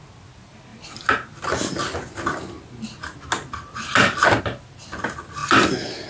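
Plastic clattering and knocking as a paint-bottle turntable made from empty filament spools is rotated and airbrush paint bottles are handled in its tiers. The knocks come irregularly, with two sharp ones, about four and five and a half seconds in, the loudest.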